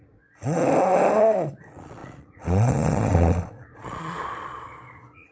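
Loud snoring: three rasping snores in quick succession, each with a rising-then-falling pitch, the third weaker and breathier.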